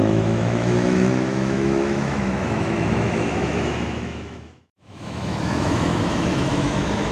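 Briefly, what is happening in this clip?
Large intercity coaches' diesel engines and exhausts running as they pull away through traffic, with the engine note rising as one accelerates.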